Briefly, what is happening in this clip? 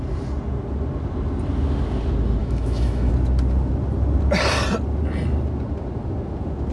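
HGV flatbed lorry driving on the road, its engine and road noise running steadily.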